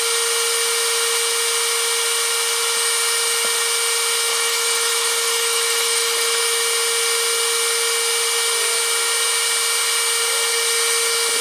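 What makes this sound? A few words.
hiss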